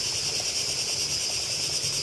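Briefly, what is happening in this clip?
Steady chorus of insects chirring outdoors, a dense high buzzing trill that runs on without a break.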